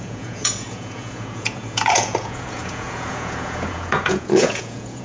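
A few light, separate clicks and taps of a spoon, a glass measuring cup and containers being handled on a kitchen counter.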